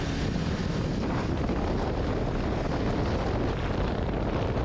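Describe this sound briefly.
Wind buffeting the microphone of a moving vehicle: a loud, steady rush with heavy rumble low down.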